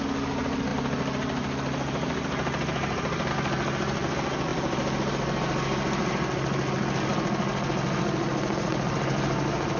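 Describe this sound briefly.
Steady droning hum of rotor aircraft overhead.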